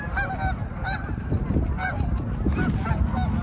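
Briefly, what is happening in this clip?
A large flock of Canada geese honking on the water, many calls overlapping without pause, over a steady low rumble.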